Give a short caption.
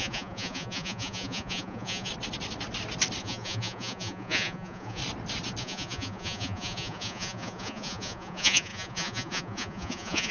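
Aerosol can of spray primer hissing in repeated short bursts with brief breaks, laying primer over the kit parts, mixed with a rough rubbing noise.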